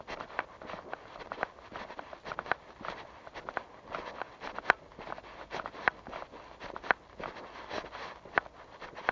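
Footsteps of a person walking at a steady pace, sharp even steps about two a second.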